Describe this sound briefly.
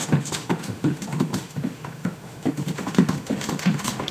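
Kitten's paws and claws scrabbling and tapping on a hardwood floor as it pounces and spins. The taps come rapid and irregular.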